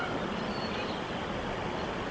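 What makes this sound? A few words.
goose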